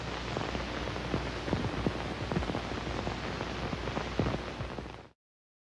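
Steady hiss and crackle of a worn vintage soundtrack, with no speech over it. It cuts off suddenly to silence about five seconds in.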